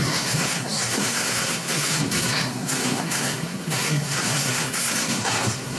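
Steady hiss of room noise with several short, sharp clicks and rustles scattered through it, as people move about a courtroom.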